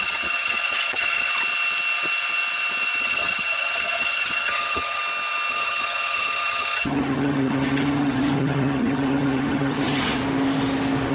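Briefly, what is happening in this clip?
Electric arc welding on a steel frame.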